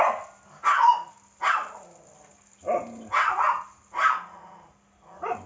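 A dog barking about seven times at uneven intervals.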